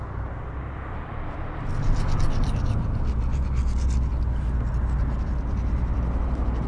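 Toothbrush scrubbing teeth in quick back-and-forth strokes, starting about one and a half seconds in.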